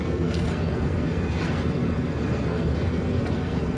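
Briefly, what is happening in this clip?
Several people crunching and chewing Ruffles ridged potato chips.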